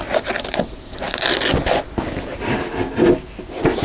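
Rustling and brief rasping of a padded fabric wing bag being handled and opened, its flap lifted and folded back, with a few short tearing-like strokes about one and a half and three seconds in.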